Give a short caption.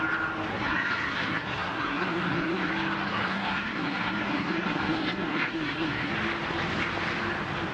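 Porsche sports cars running at speed on the track, their engine notes held steady as they pass.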